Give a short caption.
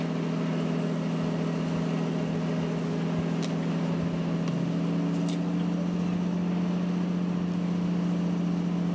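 Crane engine running steadily at constant speed, a continuous drone.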